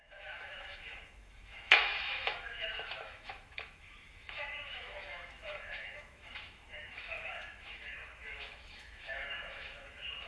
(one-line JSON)
{"title": "Sint-Jans-Molenbeek, Belgium - Broken intercom", "date": "2013-03-24 18:12:00", "description": "A broken intercom was transmitting the sounds from the interior of a flat into the public space of the road. The sound was treble-heavy and could be heard from a surprising distance. Recorded with EDIROL R09 amd onboard microphones, sat on a piece of the door very close to the intercom.", "latitude": "50.85", "longitude": "4.32", "altitude": "38", "timezone": "Europe/Brussels"}